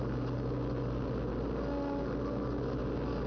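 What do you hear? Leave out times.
Riding lawn mower engine running steadily at an even pitch while the mower drives across the lawn.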